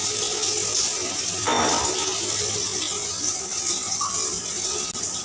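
Tap water running steadily into a kitchen sink, with a short knock about a second in.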